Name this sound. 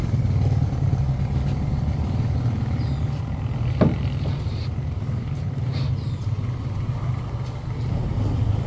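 vehicle engine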